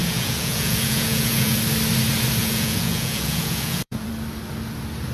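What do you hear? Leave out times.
Freshly roasted coffee beans churning in a coffee roaster's cooling tray under its rotating stirring arms, over the machine's steady hum.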